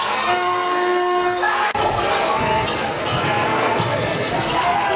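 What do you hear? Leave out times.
Basketball game sound in a gym: a ball being dribbled on the court under voices.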